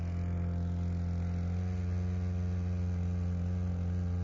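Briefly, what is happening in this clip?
Small 53cc, 2.5 hp two-stroke outboard motor on a kayak running steadily under throttle, driving the boat along: a loud, even engine drone.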